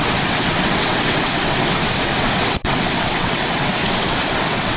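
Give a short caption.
Steady rushing hiss of a small woodland stream flowing, picked up by a trail camera's microphone.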